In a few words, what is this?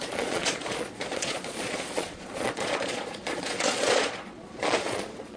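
plastic bag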